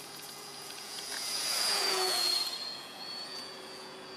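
FMS Yak 130 RC jet's 70 mm electric ducted fan on a fast, close pass: a whine and rush that swells to its loudest about two seconds in, then drops in pitch and fades as the jet goes away.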